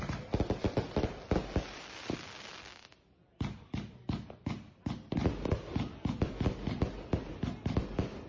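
Aerial fireworks going off in rapid succession, several sharp bangs a second from shells launching and bursting. The bangs stop for about half a second around three seconds in, then start again with another volley.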